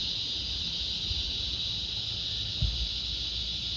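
Cicadas calling in a steady, unbroken high-pitched chorus.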